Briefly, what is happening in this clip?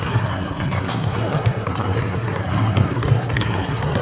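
Several basketballs bouncing irregularly on a hardwood gym floor as players dribble at once, with short high squeaks of sneakers on the court, over a background of voices.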